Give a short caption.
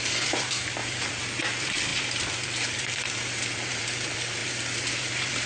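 Soup bubbling and simmering in a stainless steel pot on the stove, with scattered clicks and knocks as ingredients and utensils touch the pot.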